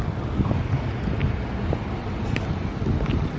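Wind buffeting the camera microphone, an even low rumble.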